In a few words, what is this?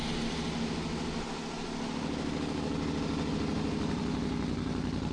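motorcycle engine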